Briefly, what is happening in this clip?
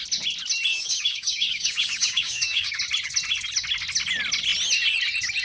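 Bird-lure recording of small songbirds: many rapid, high chirps and trills crowding over one another without pause.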